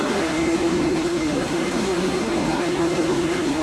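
Tap water running from a hose and splashing over a hand and the rollers inside a CTP plate processor's developer section as it is rinsed out, with a steady machine hum underneath.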